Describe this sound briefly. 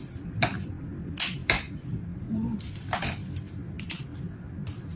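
Irregular sharp snaps and clicks of leaves being stripped and snapped by hand off fresh flower stems, a few louder snaps among many lighter ones, over a low steady background rumble.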